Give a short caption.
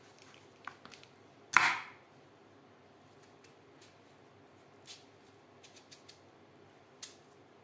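Watermelon rind pieces and a kitchen knife being handled on a wooden cutting board: scattered light taps and knocks.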